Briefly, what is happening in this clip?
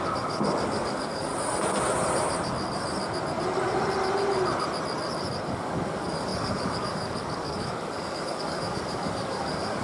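Insects chirping in fast, evenly pulsed high trills over outdoor background noise.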